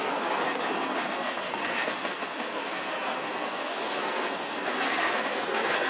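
Freight train of crude-oil tank cars rolling past at speed, steel wheels clicking over the rail joints in a steady rhythm, over the hiss of heavy rain.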